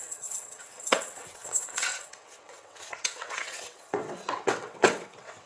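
Hard plastic clicks and knocks from a robot vacuum's dust bin and body being handled and fitted together: a few separate knocks, then a quick run of them about three and a half seconds in.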